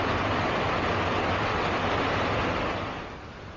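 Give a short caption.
Steady rush of flowing water from a spring-fed stream.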